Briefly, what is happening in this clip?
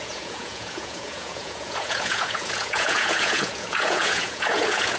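Splashing as hands scoop and pour water in a shallow rocky stream, in several irregular bursts with pauses between them, over the stream's steady trickle.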